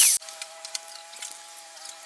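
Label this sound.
angle grinder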